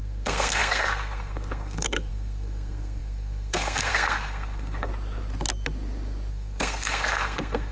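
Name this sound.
rifle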